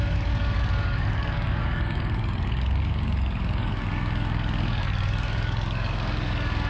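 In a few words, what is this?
lawn mower engine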